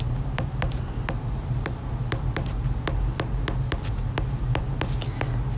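Stylus tip tapping and clicking on a tablet's glass screen during handwriting: short, sharp, irregular clicks about three a second, over a low steady hum.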